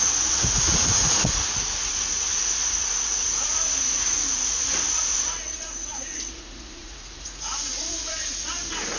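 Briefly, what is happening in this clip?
Homemade quadcopter's brushless motors and propellers running with a steady high whine and low rumbling gusts, starting suddenly at the outset.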